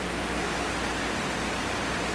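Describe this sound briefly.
Car wash tunnel dryer blowers running, a loud steady rushing of air with a faint motor hum that comes and goes.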